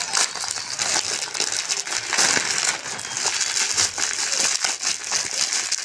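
A plastic parcel mailer bag and its clear plastic inner wrapping being crumpled and pulled open by hand: a continuous crinkling with many small crackles.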